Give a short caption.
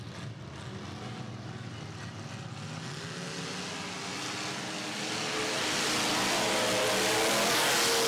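Several full-size demolition derby cars' engines running and revving together, their pitch rising and falling constantly.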